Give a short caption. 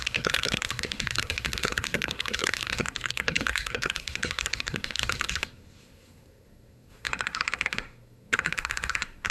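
Typing on an NK65 Milkshake Edition mechanical keyboard with filmed, lubed NovelKeys Silk Yellow linear switches and modded stabilizers, set straight on a wooden desk with no deskmat.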